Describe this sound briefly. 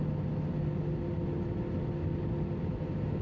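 Cabin noise of an airliner taxiing, heard from inside.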